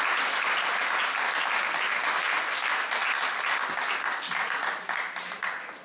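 Audience applauding. The clapping thins out near the end to a few scattered last claps.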